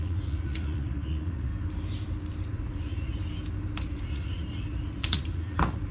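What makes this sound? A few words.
screwdriver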